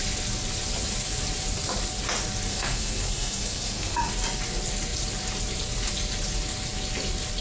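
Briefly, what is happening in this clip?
Onions sizzling in hot oil in a pot, the sizzle easing off slowly. A few sharp clicks of a utensil against the pot come as they are stirred.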